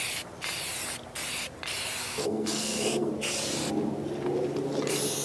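Aerosol spray can of bare-metal primer hissing in a series of short sprays with brief breaks between them, one longer spray past the middle.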